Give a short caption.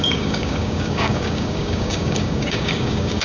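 Small metallic clicks and clinks from a precision screwdriver working tiny Phillips screws out of a laptop's metal hinge cover.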